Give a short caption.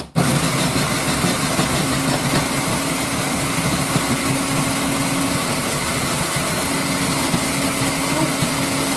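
Countertop electric snow cone machine running, its motor shaving ice with a loud, steady whir and hum.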